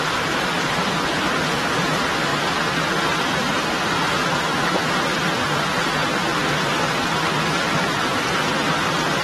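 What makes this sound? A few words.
stream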